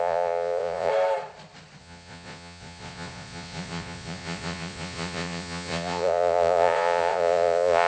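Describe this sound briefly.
Steam whistle of Victorian Railways J-class 2-8-0 locomotive J549 sounding two long blasts.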